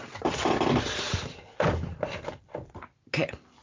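Wooden picture frames being handled: about a second of rubbing and sliding noise, then a sharp knock as a frame is set down, just under two seconds in.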